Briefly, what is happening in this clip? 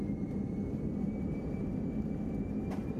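Airbus A320 jet engines heard from inside the cabin over a steady rumble.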